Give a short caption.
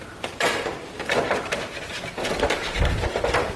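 Irregular clicks, knocks and light rattles of parts being handled inside a hybrid inverter's open metal chassis as a controller board and its cable connectors are fitted.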